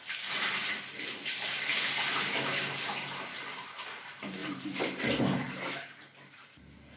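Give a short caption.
Water poured from a plastic tub over lathered hair to rinse it.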